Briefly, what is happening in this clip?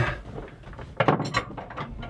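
Irregular knocks, scrapes and clatter of hand work inside a cramped boat locker, as hands and tools move against the fittings and the locker sides.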